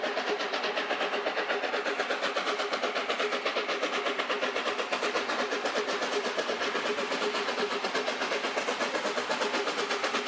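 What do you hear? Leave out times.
Steam train running away, its coach wheels clattering in a fast rhythm over the rail joints.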